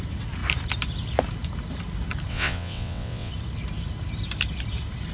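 Fishing rods and spinning reels being handled on a rack, giving a handful of sharp clicks and knocks, the loudest a little past two seconds in, over a steady low rumble.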